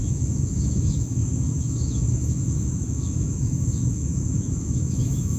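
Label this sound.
rooster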